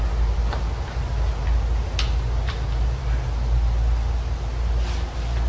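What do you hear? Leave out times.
A few faint, scattered metallic clicks of a box-end wrench and screwdriver on a rocker arm's lock nut and adjusting screw, as loose intake valve lash is tightened, over a steady low hum.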